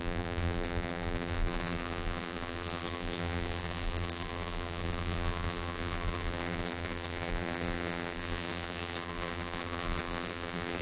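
Wind buffeting the microphone: a steady low rumble with a faint outdoor hiss above it.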